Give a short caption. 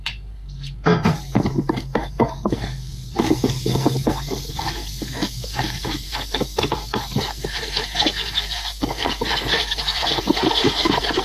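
Metal spoon stirring a flour-and-water batter in a stainless steel bowl, clinking and scraping against the sides in quick, irregular strokes.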